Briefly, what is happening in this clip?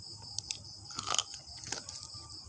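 Close-up crunching and chewing of crumb-coated fried chicken feet.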